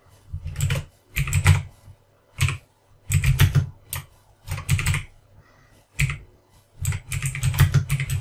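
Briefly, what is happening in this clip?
Typing on a computer keyboard: runs of keystrokes, one for each word, with short pauses between them.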